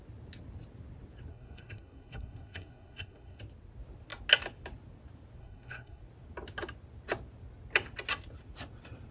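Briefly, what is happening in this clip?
Irregular clicks and taps of hand assembly: 3D-printed plastic parts, bolts and nuts being fitted and a small metal wrench tightening nuts.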